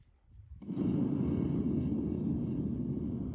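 Gas burner of a small Devil Forge melting furnace running loud and steady, rising over about a second to full roar as flame jets from the lid's vent hole.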